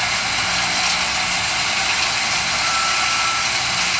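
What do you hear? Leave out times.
Homemade vibrating topsoil screener running: a steady machine drone with a dense hiss over it and no break.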